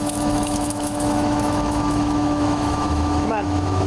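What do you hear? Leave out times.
Steady droning hum of the carpet cleaners' truck-mounted machine, over city street noise.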